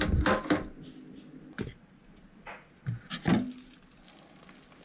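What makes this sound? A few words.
pouring liquid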